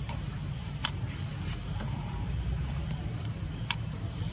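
Insects droning: one steady, unbroken high-pitched tone over a low rumble, with two sharp clicks, one about a second in and one near the end.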